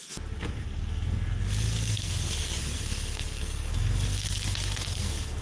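Jeep Cherokee engine idling steadily, a low rumble that starts suddenly about half a second in, with a few light clicks over it.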